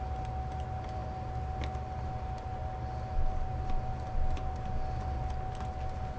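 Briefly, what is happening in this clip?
Small metallic clicks and rattles of an Allen wrench turning the AR-15 pistol grip screw as the grip is tightened back onto the lower receiver.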